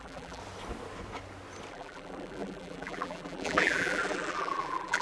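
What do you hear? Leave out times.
A fishing-rod cast.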